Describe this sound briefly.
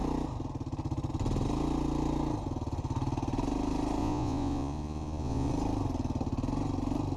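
A small ATV engine running steadily as the quad is ridden along a trail, its pitch rising and falling with the throttle, with a few brief dips.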